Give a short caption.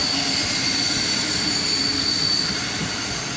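EU160 electric locomotive (Newag Griffin) and its train of passenger coaches passing close on the near track: a loud, steady rumble and clatter of wheels on the rails.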